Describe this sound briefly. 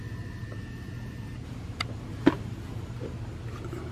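Steady low hum of an indoor room with a few light knocks and clicks.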